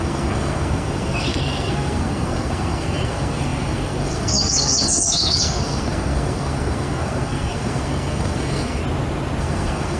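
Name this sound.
bird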